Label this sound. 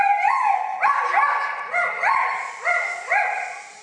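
dog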